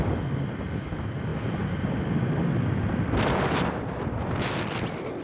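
Wind buffeting the microphone of a camera held by a rider on a moving motorcycle: a heavy, steady rumble, with stronger gusts from about three seconds in.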